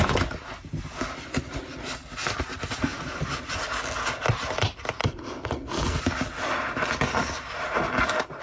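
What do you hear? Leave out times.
Alphabet stickers being peeled off their backing sheet and pressed down, with paper rustling and crinkling and scattered light ticks and taps.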